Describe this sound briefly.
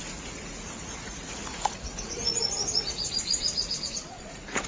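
Water sloshing and splashing in a bucket as hands rub freshly pulled radishes clean, with a few short clicks.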